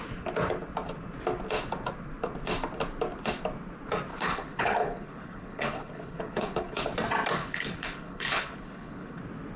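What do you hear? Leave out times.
Plastic parts of a Teenage Engineering PO-80 Record Factory kit being handled and fitted together: irregular light clicks and taps.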